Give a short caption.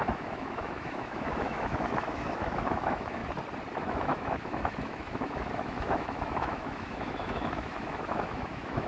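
Wind buffeting the microphone over the steady rush of a moving vehicle on the road, a constant fluttering noise.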